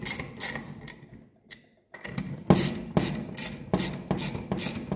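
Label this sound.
ratchet wrench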